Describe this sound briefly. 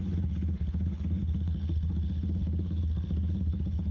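Single-cylinder Honda Tiger engine, running open carburettor intake and an aftermarket exhaust, idling steadily.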